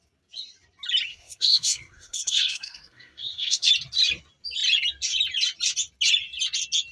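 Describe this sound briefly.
Budgerigars chattering: a rapid, high-pitched stream of chirps and warbles.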